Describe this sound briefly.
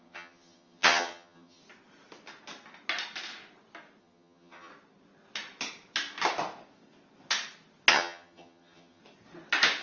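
Floor hockey play on a tile floor: irregular sharp clacks and knocks as the sticks strike the ball, the floor and each other, a few much louder hits scattered through.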